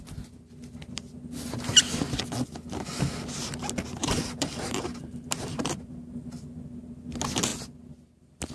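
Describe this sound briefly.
Scratchy rustling and scraping of things being handled and moved about.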